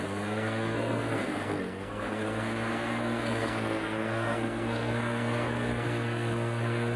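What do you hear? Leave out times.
Bosch Rotak 34R corded electric rotary mower's 1300 W motor running and cutting grass, its pitch dipping briefly several times as it cuts.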